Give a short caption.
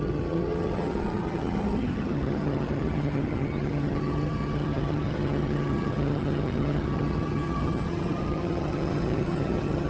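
Kawasaki ZX-10R's inline-four engine under way with the revs climbing slowly through a gear.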